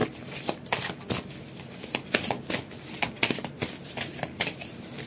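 Large oracle cards, the Sacred Traveler deck, being shuffled by hand: a run of quick, irregular card flicks and slaps.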